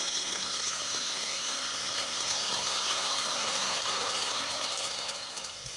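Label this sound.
model steam locomotive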